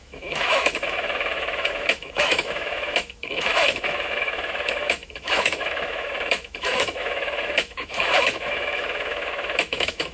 Phone: Rotary Dial
Rotary dialing on an old phone.
Phone, Rotary, Old-Phone